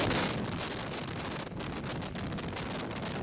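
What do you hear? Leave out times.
Heavy wind buffeting the microphone of a camera on a moving police vehicle in city traffic, with vehicle noise underneath.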